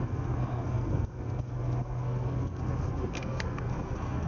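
Renault Mégane Coupé 1.6's four-cylinder petrol engine running steadily while driving, heard from inside the cabin, with its intake breathing through an aftermarket sport air filter. The engine hum is strong and even, with brief dips about a second and two seconds in.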